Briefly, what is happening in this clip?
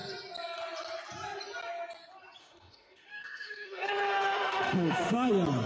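A basketball bouncing on a hardwood gym floor during play, with players' and spectators' voices in a large gymnasium.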